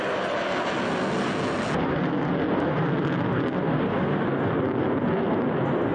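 Jet noise from an F-35B Lightning II's single F135 turbofan engine as the jet makes a fast pass: a loud, steady rush of engine sound.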